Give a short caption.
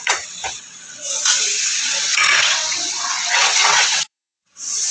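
Steel spoon stirring and scraping thick moong dal halwa around a steel kadai while it sizzles.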